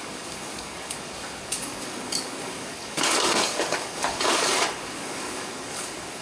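Plastic bag of calcium chloride flakes crinkling and rustling for about a second and a half, about halfway through, as a measuring spoon is dipped in for a scoop. A few light ticks come before it.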